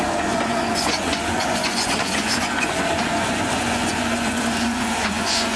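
Cat 320 excavator's diesel engine running steadily as the arm and bucket swing, with a few light knocks.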